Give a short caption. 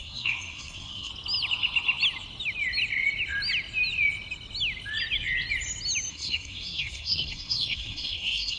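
Nature ambience of insects and birds.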